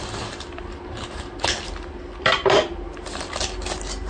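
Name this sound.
plastic bag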